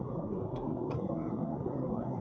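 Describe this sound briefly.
Steady in-flight cabin drone of an Airbus A380, engine and airflow noise heard from inside the passenger cabin, with a few faint scattered clicks.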